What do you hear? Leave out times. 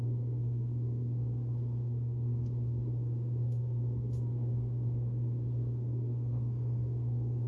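Monte Carlo Premier ceiling fan running.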